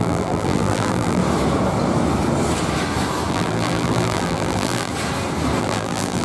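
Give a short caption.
Locomotive-hauled passenger train pulling out and rolling past a platform in an underground station, with continuous wheel and running noise.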